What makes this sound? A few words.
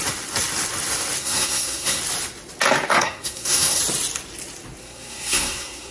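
food dropping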